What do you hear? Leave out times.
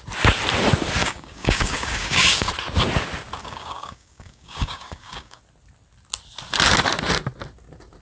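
Rustling and crinkling handling sounds with scattered knocks.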